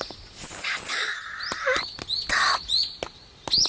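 Birds chirping: a series of short, quick chirps.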